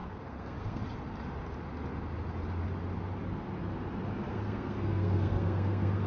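Steady rumble of highway traffic, with a low engine hum that swells toward the end.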